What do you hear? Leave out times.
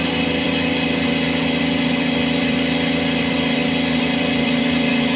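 Cotton candy machine's motor running steadily, spinning the spinner head as it throws out sugar floss: a constant hum with a high whine over it.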